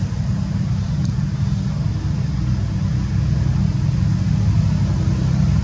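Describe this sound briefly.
Steady low outdoor background rumble, with a few faint short clicks scattered through it.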